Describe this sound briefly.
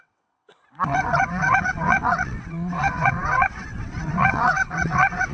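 Geese honking and clucking.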